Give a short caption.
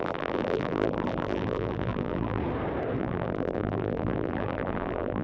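Eurofighter Typhoon's twin jet engines heard from the ground as it flies a display overhead.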